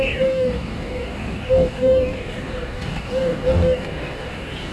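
A dove cooing: a low, level-pitched phrase of a short note followed by a longer one, repeated about every second and a half, four times.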